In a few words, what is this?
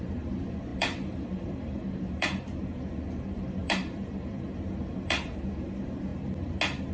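metronome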